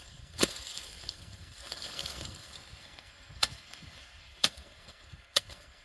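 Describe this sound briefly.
A knife cutting through a cauliflower's thick stem and leaf stalks: about eight sharp snaps at uneven intervals, with leaves rustling in between.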